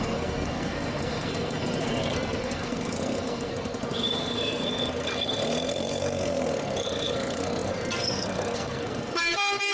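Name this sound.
bus traffic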